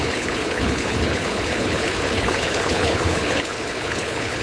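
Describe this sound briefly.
Heavy rain falling steadily, an even hiss of water.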